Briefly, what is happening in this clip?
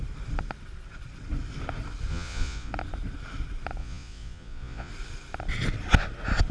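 Aluminium boat hull slamming into waves and throwing spray as it runs through a choppy sea, over a steady low rumble.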